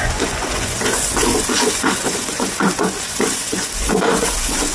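Fish balls, squid balls and kikiam sizzling in a little oil in a nonstick wok as a spatula stirs them, with several short knocks and scrapes of the spatula against the pan, the loudest about four seconds in.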